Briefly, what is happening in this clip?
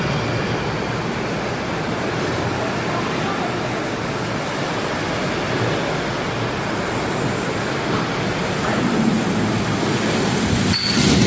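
Heavy rain pouring down in a windstorm: a steady, dense rushing noise.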